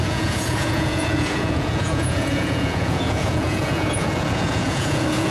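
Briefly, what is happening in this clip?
Intermodal freight train rolling through a grade crossing: a steady, loud din of wheels on rails and cars rattling past, with faint steady tones over it.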